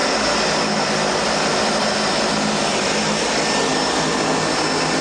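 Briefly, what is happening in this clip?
Seaplane's turboprop engine and propeller running steadily, heard from inside the cabin while the floatplane is on the water.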